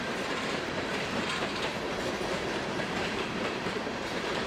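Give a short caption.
Freight train hopper cars rolling past at close range: a steady rumble and clatter of steel wheels on the rails.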